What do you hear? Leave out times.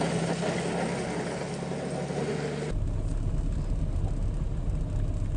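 Volvo motor grader's diesel engine running steadily as the grader plows snow off the road with its blade.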